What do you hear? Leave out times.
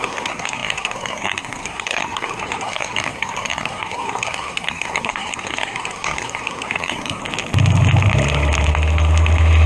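Underwater reef ambience: a dense, steady crackle of tiny clicks, the sound of snapping shrimp.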